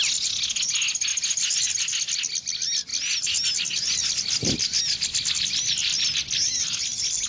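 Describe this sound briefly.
Bird-lure (pikat) recording of many small birds calling noisily all at once: a dense, unbroken stream of high chirps and twitters.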